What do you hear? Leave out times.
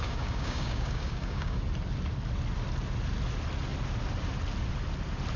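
Wind rumbling on the microphone over a steady wash of sea and surf.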